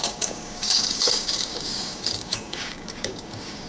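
Retractable tape measure being handled on a bench top: scattered clicks and light knocks, with a brief rasp about a second in.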